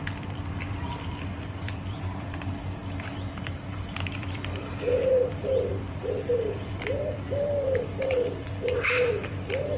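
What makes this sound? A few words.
pigeon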